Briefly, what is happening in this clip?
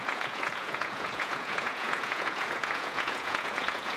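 Audience applauding. The clapping breaks out suddenly and holds steady and dense.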